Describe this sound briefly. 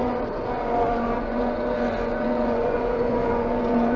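Claas Jaguar 830 self-propelled forage harvester working under load, heard from inside its cab: the engine and chopper run as a loud, steady drone with a hum of several steady tones.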